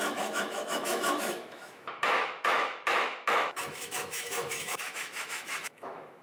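A hand file rasping a wooden mallet handle: quick short strokes, then a handful of longer, slower strokes, then quick strokes again, stopping about five and a half seconds in.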